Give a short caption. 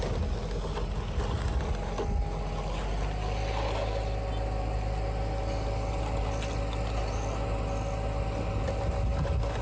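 An engine running steadily at a constant speed, with a steady hum throughout.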